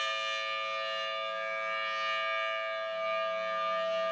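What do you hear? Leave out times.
Federal Signal Thunderbolt 1000T outdoor warning siren sounding a steady tone at an unchanging pitch. Its horn rotates, so the sound swells and fades slowly.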